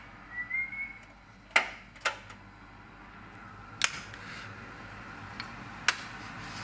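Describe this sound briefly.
Cooking oil heating in a nonstick wok over a gas burner.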